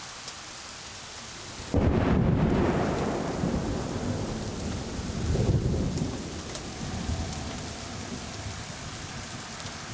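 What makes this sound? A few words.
thunderstorm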